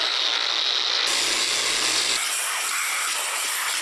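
Angle grinder with a surface-cleaning disc running against the aluminium cylinder head's gasket face, scrubbing the deck clean. The steady grinding changes character abruptly twice.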